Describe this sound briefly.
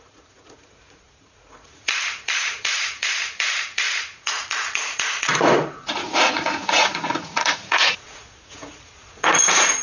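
Steel tailstock parts and hex keys being handled while a mini lathe's cast-iron tailstock is taken apart.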